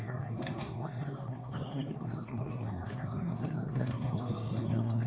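Chicken and chickpea curry bubbling in a pan, with a steady run of small pops and crackles from the simmering gravy.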